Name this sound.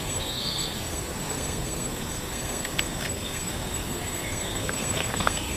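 birds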